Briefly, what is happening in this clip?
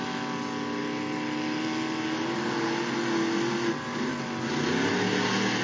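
Mud bog truck engine running hard at high revs.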